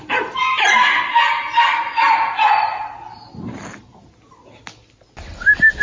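Young border collie whining and yelping for about three seconds, then fading out. Near the end come three short high chirps.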